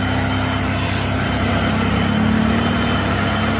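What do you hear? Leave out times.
Farm tractor diesel engines running hard under load, hauling heavily loaded sugarcane trailers past.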